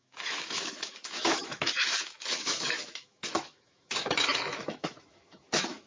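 Clear plastic bags of LEGO pieces crinkling as they are handled, with the bricks clicking and rattling inside, in several short stretches broken by brief silences.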